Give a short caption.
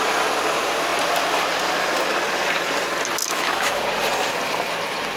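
Toyota Tacoma crawling slowly over a rocky off-road trail: a steady noise of tyres on rock and gravel.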